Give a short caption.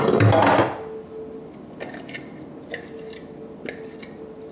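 Ground chicken being scraped out of a plastic food processor bowl into a mixing bowl: scattered light clicks and knocks.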